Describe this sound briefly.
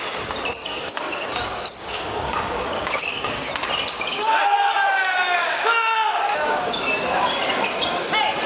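Badminton doubles rally echoing in a large hall: repeated sharp racket strikes on the shuttlecock and short high squeaks of sneakers on the court floor, with players' voices.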